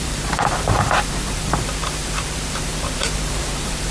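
Light clicks and taps from plugs, leads and the opened CB radio being handled on a bench: a sharp click about half a second in, a few faint ticks, and another sharp click about three seconds in.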